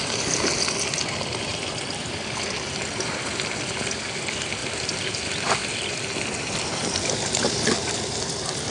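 Onions, green chillies and chopped tomatoes frying steadily in hot oil in an aluminium karai. A metal spatula clinks and scrapes against the pan a few times.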